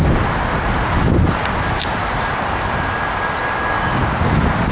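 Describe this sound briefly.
Low outdoor rumble with several gusts of wind buffeting the camera microphone.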